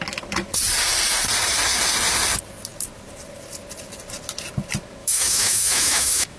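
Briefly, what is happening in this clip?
Spray paint hissing from a nozzle in two bursts.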